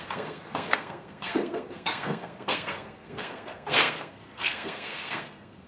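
Folded linen cloths being handled and sorted on a metal-topped table: a run of short rustles and light knocks, about one or two a second, the loudest about four seconds in.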